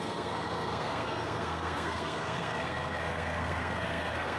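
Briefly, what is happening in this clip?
Steady mechanical drone: a constant low hum with a thin high tone over a noisy rush, unchanging throughout.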